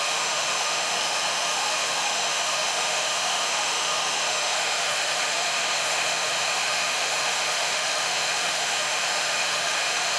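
Handheld hair dryer blowing steadily, a rush of air with a faint constant whine. It is drying lace spray to set and lay down a wig's lace frontal.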